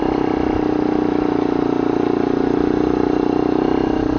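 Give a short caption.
Yamaha XT motorcycle engine running at a steady cruise, its even drone holding the same pitch throughout.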